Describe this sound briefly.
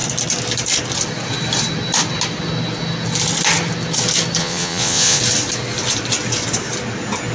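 Clear plastic wrapping crinkling as it is torn and peeled off a new Wabco air dryer cartridge, in irregular rustles, with two sharp clicks from the metal cartridge being handled.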